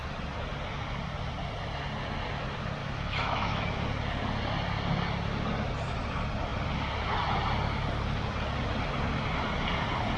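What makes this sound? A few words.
surf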